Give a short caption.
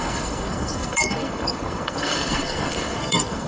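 Forks clinking against plates and a pan while two people eat: a few scattered short metallic clinks.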